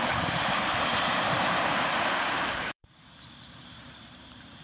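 Wind rushing over the microphone with waves washing on the lakeshore, a loud steady noise that cuts off suddenly about three seconds in. After it, crickets trill in a steady high pulsing chirp.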